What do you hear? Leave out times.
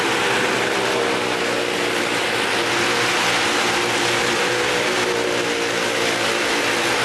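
Small Maruti car engines running hard as the cars circle the near-vertical wooden wall of a well-of-death drum, heard from the rim as one steady, loud engine drone.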